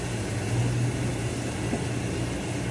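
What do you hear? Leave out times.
Steady low machine hum with an even hiss over it.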